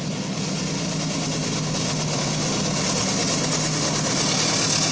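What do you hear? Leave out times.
Passenger train rumbling over a steel truss bridge, fading away. After a sudden cut a diesel-hauled passenger train approaches, growing steadily louder.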